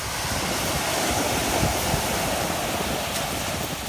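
Sea surf breaking and washing up the shore, one wash swelling about a second in and easing near the end, with wind rumbling on the microphone.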